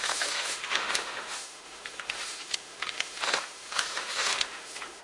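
Plastic film sheeting of a tarp shelter crinkling and rustling as it is handled and pegged down, with scattered small crackles.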